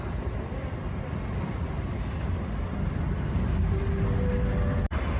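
Steady low rumble of an Airbus A320's jet engines at taxi power, growing slightly louder toward the end and broken by a sudden dropout near the end.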